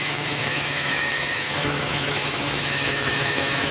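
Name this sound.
angle grinder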